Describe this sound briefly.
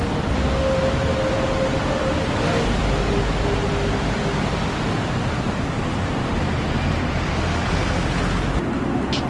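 The flooded Kali Gandaki river rushing past in a steady, loud roar of churning muddy water.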